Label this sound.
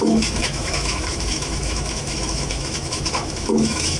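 sink water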